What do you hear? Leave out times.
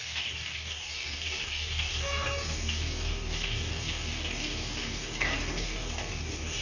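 An eggplant-and-egg omelette sizzling and crackling as it fries in hot oil.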